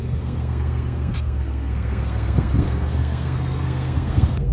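Land Rover Discovery 2's V8 engine running steadily under load as the truck drives through soft beach sand, a continuous low drone.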